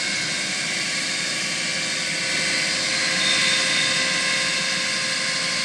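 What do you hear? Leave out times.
Bobcat SG60 stump grinder's cutting wheel spinning freely on its hydraulic drive, a steady mechanical whine over the track loader's running engine.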